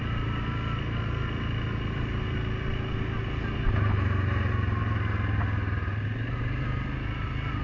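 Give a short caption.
Suzuki KingQuad 750 ATV's single-cylinder engine running steadily under way on a dirt trail, its pitch rising and falling a little with the throttle, with occasional sharp knocks from the machine going over bumps.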